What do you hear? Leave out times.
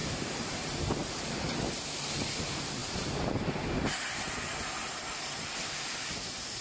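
Rotomoulding factory machinery running: a steady rumble with a dense clatter of knocks and clicks.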